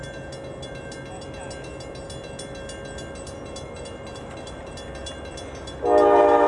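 Grade-crossing bell ringing in rapid, evenly spaced strikes as the gates come down. About five and a half seconds in, the approaching Norfolk Southern C40-9W's air horn starts suddenly, loud: a chord of several notes held on.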